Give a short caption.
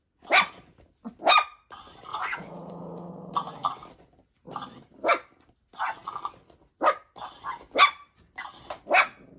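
Puppies barking in many short high barks, often several in quick succession, with growling, as they react to a plush toy that makes noises.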